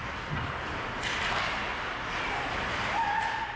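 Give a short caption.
Ice hockey play heard from a skating player: skate blades scraping and carving the ice under a steady rush of noise, with a few sharp stick or puck clacks.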